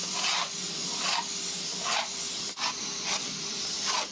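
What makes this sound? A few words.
paint scraper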